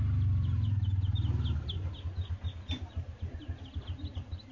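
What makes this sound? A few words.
engine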